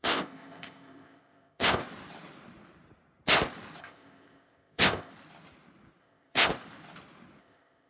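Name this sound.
rifle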